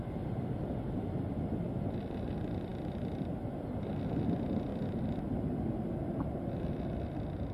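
Jet airliner's engines at takeoff thrust, a steady low rumble as it lifts off and climbs away, swelling slightly about halfway through.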